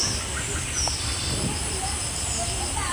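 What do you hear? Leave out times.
Steady high-pitched insect chirring, crickets among it, with small birds calling.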